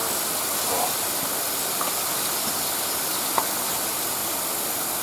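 Steady, even hiss of outdoor ambience, with a few faint ticks.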